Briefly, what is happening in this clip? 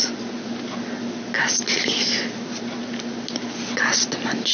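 Soft whispering.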